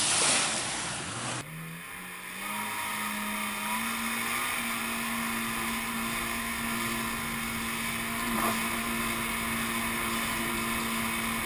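2007 Kawasaki Ultra LX personal watercraft with its 160-horsepower engine, heard first from off the craft as it carves through spray. From about a second in it is heard from on board: the engine note climbs for a few seconds as the craft accelerates, then holds steady at speed.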